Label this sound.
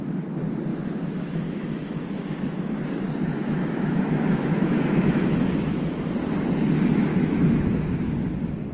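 ocean waves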